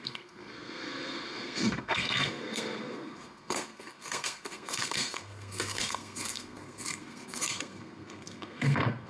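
Kitchen scissors snipping again and again through the tough spiny dorsal fin of a sea bass: a string of short, sharp cuts, irregularly spaced, a few a second.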